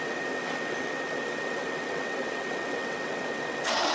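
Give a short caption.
Newly rebuilt 350 small-block Chevrolet V8 running, a steady whooshing hum with a thin high whine.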